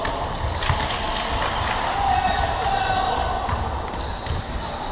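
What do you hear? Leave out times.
Basketball game on a hardwood gym floor: the ball bouncing and players running, with a few sharp thuds.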